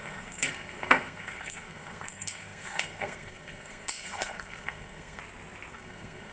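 Steel spatula clinking and scraping against a kadai while stirring cubes of raw papaya and potato, several irregular clicks, the loudest about half a second in, over the curry simmering.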